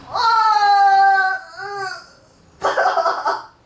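A woman crying out in pain under a hard leg massage: one long, high wail of about a second, a short second cry, then a harsh, rasping outburst near the end.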